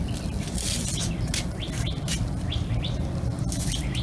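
Small birds chirping in short, high, repeated notes, over a steady low rumble and a few scattered clicks.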